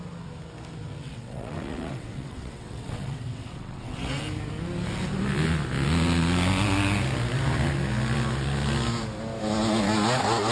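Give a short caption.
Dirt bikes running on a motocross track: the engines rise and fall in pitch as the riders rev, shift and come past.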